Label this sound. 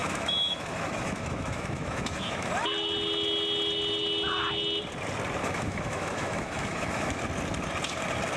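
vehicle horn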